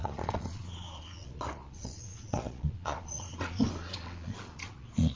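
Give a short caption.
A dog 'talking': a string of short, low vocal noises.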